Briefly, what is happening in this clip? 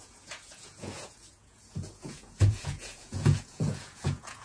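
Clear plastic bags crinkling and rustling as they are handled and moved about.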